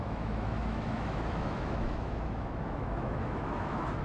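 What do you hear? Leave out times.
City road traffic.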